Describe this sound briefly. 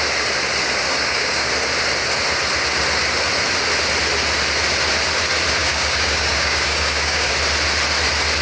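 Diesel train running steadily and growing gradually louder.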